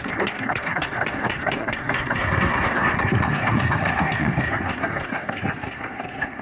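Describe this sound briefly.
Air-cooled diesel engine of a 1975 Eicher tractor running with a rapid, uneven knocking beat, given a little throttle now and then.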